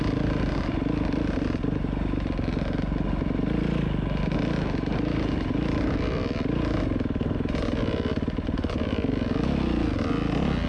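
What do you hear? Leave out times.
Dirt bike engine running continuously under the rider, its revs rising and falling over and over as it is ridden.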